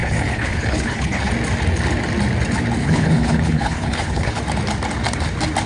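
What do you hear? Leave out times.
A vintage car's engine running steadily.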